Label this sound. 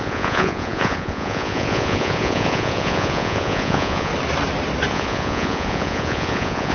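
footsteps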